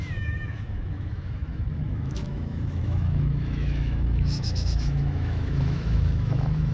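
Stray cat meowing: a short meow just after the start and a fainter one about three and a half seconds in, over a steady low rumble.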